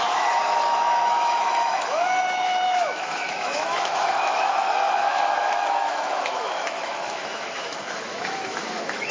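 Concert audience cheering and applauding, with individual drawn-out shouts and whoops rising above the crowd noise.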